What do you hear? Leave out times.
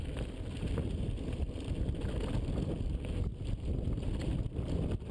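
Continuous wind buffeting on an action camera's microphone during a fast mountain-bike descent, mixed with tyre noise on loose dirt and gravel and frequent small knocks and clatter from the bike over the rough trail.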